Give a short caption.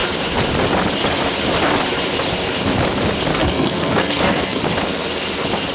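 Helicopter hovering directly overhead, heard from the hoist seat beneath it: loud, steady rotor and engine noise with the rotor downwash buffeting the microphone in irregular gusts.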